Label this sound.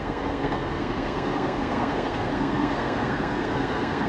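train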